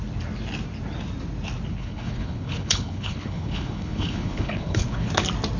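Close-up eating sounds: a man chewing a mouthful of rice with notha shak (mixed greens) and tomato, with scattered sharp wet mouth clicks and smacks. A steady low hum runs underneath.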